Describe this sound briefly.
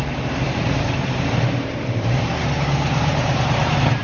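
1968 Ford Mustang GT's V8 engine and exhaust running as the car rolls forward at low speed.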